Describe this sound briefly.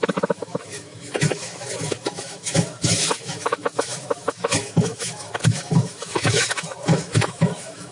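Hands kneading and squeezing a dough of flour, eggs, oil and milk in a plastic bowl: irregular soft squelches, pats and taps against the bowl.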